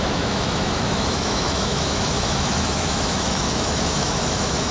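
Loud, steady rumble of an airplane passing overhead.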